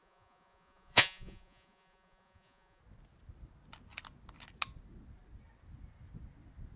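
Kral Puncher Breaker .22 PCP air rifle firing one shot on medium power: a short sharp crack about a second in, with a duller thud a moment later. A quick run of sharp clicks follows around three and a half to four and a half seconds in, over a low rumble.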